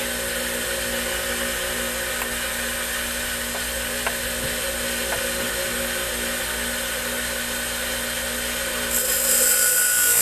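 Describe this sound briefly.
Motor-driven grinding wheel running with a steady hum.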